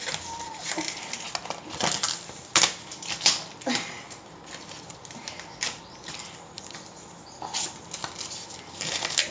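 Fresh green corn husks being torn and stripped off the cobs by hand: an irregular run of sharp rips and crackles, with a few louder tears around two and a half to three and a half seconds in.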